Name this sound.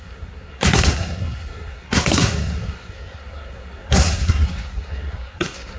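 fireworks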